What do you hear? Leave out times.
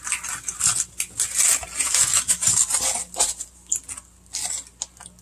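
A metal utensil clinking and scraping against a glass bowl in quick, irregular strokes, mixing a raw egg into sliced onion and garlic chives.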